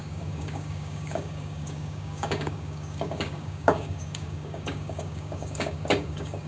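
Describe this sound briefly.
Wooden spatula stirring fried chicken pieces through a thick, wet masala gravy in a non-stick kadai: soft liquid stirring with a few scattered knocks of the spatula against the pan, over a steady low hum.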